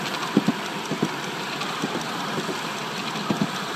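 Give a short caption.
Polly 6 5-inch gauge coal-fired miniature steam locomotive running along the track: a steady rush of exhaust and running gear with many sharp clicks from the wheels on the rails.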